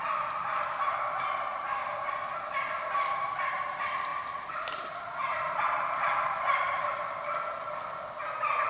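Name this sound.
hounds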